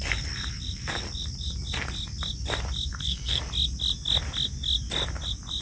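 An insect chirping in a steady rhythm at one high pitch, about three chirps a second, loudest in the middle. Faint footsteps on a gravel path sound under it.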